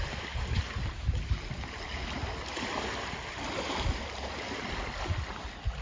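Wind buffeting the microphone in uneven low rumbling gusts, over a faint steady hiss.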